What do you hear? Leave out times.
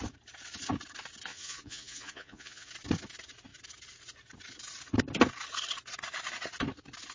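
Brush scrubbing oily grease off rotary-hammer parts with paint thinners, in quick irregular strokes with a few sharper knocks.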